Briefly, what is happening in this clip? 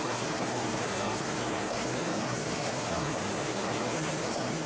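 IBIS Smart-binder line running in line with a Buhrs BB700, a steady, dense mechanical noise with no pauses.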